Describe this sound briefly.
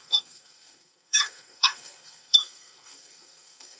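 A metal fork clinking and scraping against a skillet as kale and tomatoes are stirred while the kale wilts.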